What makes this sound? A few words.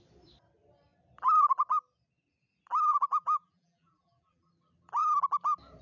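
zebra dove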